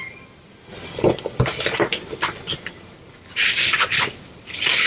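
Paper pages of a picture book rustling and scraping as the book is handled and a page is turned, in a run of short rustles starting about a second in, the loudest near the end.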